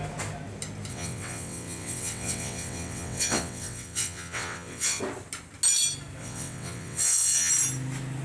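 Steel tyre levers knocking, clinking and scraping against a motorcycle wheel rim as a tyre is worked off it: a few sharp knocks, then two bursts of ringing metal clatter near the end, over a low steady hum.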